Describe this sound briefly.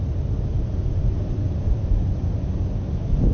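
Wind buffeting the microphone.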